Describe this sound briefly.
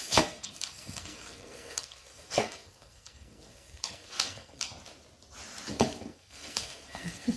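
Golden retriever tearing and crinkling Christmas wrapping paper with its mouth and paws, in irregular short rips and rustles.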